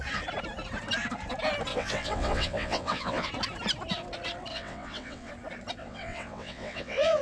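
A flock of chickens clucking and squawking as they crowd together, with many overlapping short calls. Near the end, one bird gives a single loud call that falls in pitch.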